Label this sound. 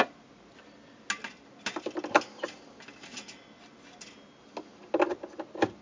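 parts handling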